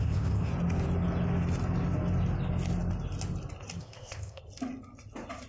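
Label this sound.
cat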